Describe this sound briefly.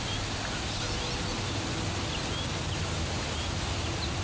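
Outdoor ambience: wind gusting on the microphone.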